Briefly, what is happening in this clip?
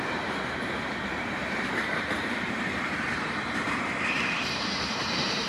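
Freight train cars passing fast: a steady rushing rumble with wheels clattering over the rail joints.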